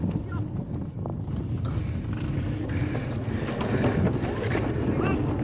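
Wind buffeting a bike-mounted action camera's microphone, over the steady rumble of knobby cyclocross tyres rolling fast across bumpy grass.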